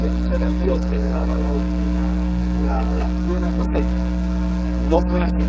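Steady electrical mains hum with many overtones, unchanging throughout, with faint speech beneath it.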